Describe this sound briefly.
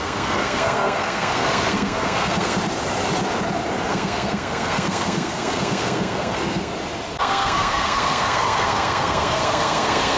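Sanyo Electric Railway electric trains running past a station platform: wheels rumbling and clattering over the rail joints.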